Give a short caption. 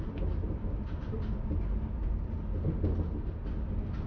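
Running noise of a 1993 Mitsubishi 1000 Series suspended monorail car under way: a steady, dense low rumble from the rubber-tyred bogies travelling inside the overhead track beam, with a faint steady hum and scattered light clicks and knocks.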